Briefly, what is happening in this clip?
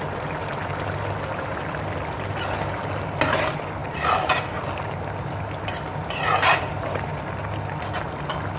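Ridge gourd and mutton curry sizzling as it fries in a metal karahi.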